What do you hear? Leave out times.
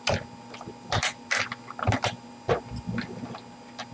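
Computer keyboard typing: irregular runs of keystrokes with short pauses between them, over a faint steady hum.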